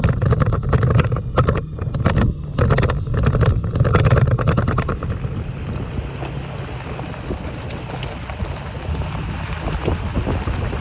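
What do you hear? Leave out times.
Toyota Tacoma pickup driving on a dirt road, picked up by a camera mounted outside the truck: wind buffeting the microphone over the rumble of tyres on dirt and gravel.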